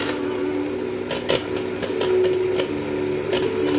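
Electric hand blender running in a plastic measuring jug, whipping an egg: a steady motor hum that shifts a little in pitch, with a few short knocks of the blender against the jug.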